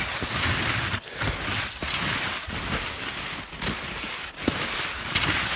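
Fischer S-Bound 98 touring skis sliding forward through snow in kick-and-glide strides: a steady hiss broken by short gaps between strides.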